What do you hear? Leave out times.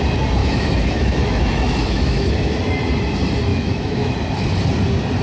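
Norfolk Southern intermodal freight cars rolling past close by.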